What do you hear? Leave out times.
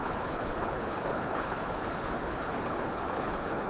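Trout stream running high, rushing over rocky rapids and a riffle: a steady, even rush of water that does not let up.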